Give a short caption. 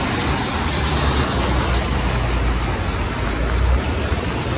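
City traffic on rain-wet streets.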